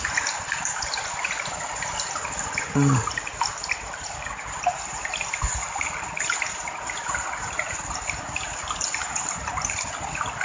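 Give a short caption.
Small stream trickling steadily over tree roots and a fallen log, with scattered small ticks and splashes.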